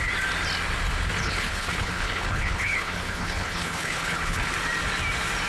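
Outdoor ambience: a few short, faint bird chirps over a low steady rumble.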